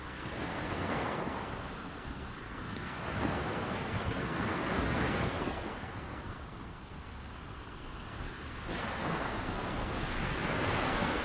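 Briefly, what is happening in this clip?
Surf on a shore.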